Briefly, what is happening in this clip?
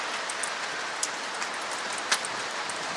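Steady hiss of rain falling over a distant hum of city traffic.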